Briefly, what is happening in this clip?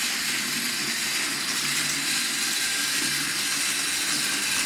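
Battery-powered TrackMaster Dart toy engine pulling its trucks around a plastic track.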